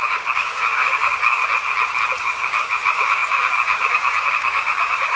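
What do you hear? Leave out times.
Dense chorus of frogs calling without pause, a fast pulsing trill in two pitch bands, one higher than the other.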